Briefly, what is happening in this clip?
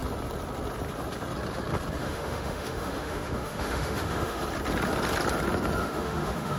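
Wind buffeting the microphone and tyres rolling over a wet dirt road at speed, with a faint whine that glides up and down in pitch.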